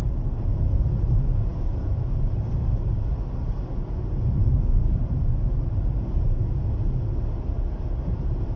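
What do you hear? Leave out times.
Road and engine noise inside the cabin of a moving car.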